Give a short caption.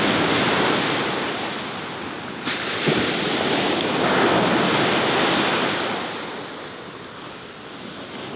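Surf breaking on a beach, the wash swelling and fading in slow surges, with wind on the microphone.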